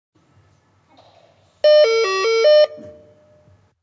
Door Bell
chime, ring, ringing